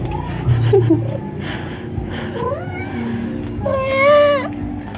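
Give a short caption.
Kitten meowing a few times, each call gliding in pitch.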